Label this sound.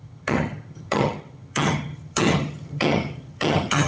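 knocking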